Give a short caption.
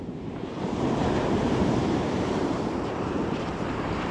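Surf washing onto a beach, with wind buffeting the microphone.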